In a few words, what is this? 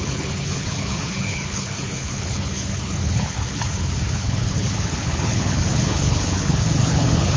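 ambient noise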